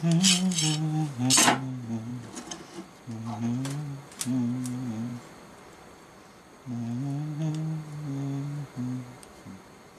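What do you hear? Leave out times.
Light clicks and taps of hands and small tools on a steel workbench.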